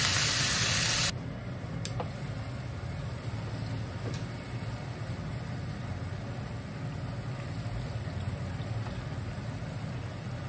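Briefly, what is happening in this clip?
Chicken thigh sizzling in hot oil in a nonstick frying pan just after being flipped.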